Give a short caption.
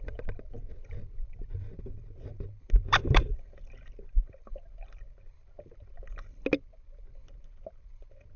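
Shallow water sloshing and splashing, with scattered sharp knocks and taps.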